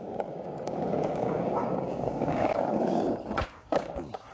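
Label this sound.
skateboard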